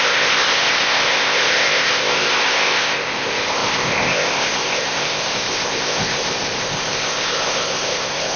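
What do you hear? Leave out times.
Steady hiss of escaping steam from the steam locomotive 34027 Taw Valley, a rebuilt Bulleid West Country class Pacific, with no exhaust beat to be heard.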